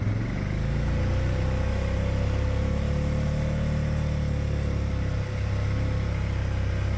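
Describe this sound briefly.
Honda Rubicon 520 ATV's single-cylinder engine running, pulsing evenly at low revs.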